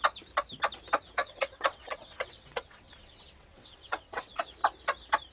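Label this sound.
chicken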